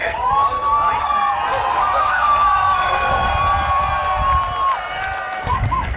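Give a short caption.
A trumpet plays a few short notes.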